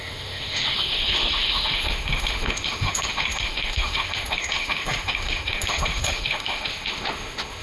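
Close-up footsteps of a small dog trotting along a dirt forest path: a quick, light pattering of many small ticks, with a low rumble underneath.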